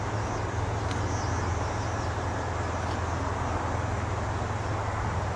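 Steady low rumble of an Amtrak passenger train running away down the track, with faint high chirping over it.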